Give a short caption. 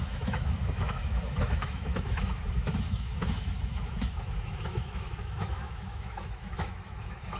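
Heritage railway passenger carriages rolling past.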